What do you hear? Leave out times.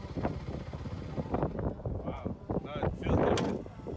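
Small off-road engines running.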